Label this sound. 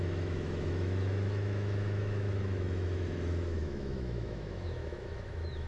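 4WD engine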